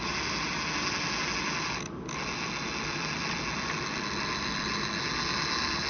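Cordless drill running slowly in reverse, its Micro Grabit extractor bit drilling out the head of a stripped servo horn screw: a steady motor whine that breaks off for a moment about two seconds in, then picks up again.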